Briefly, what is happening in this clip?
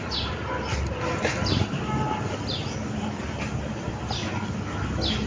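A small bird chirping repeatedly.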